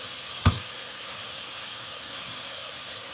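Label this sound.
computer mouse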